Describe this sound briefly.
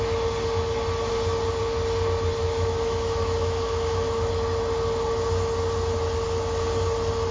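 Laser cutter running while engraving wood: a steady mechanical drone with a constant mid-pitched whine over a low hum.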